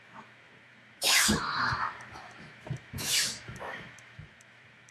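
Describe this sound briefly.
A person sneezing: four short breathy bursts.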